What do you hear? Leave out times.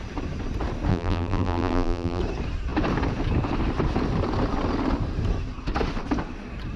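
Wind buffeting the microphone and a mountain bike's knobby tyres rolling fast over a dirt trail, with frequent knocks and rattles from the bike.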